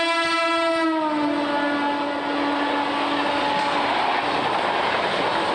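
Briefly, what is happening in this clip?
WAP-7 electric locomotive's horn: one long blast broken by two short gaps, growing louder as the train approaches.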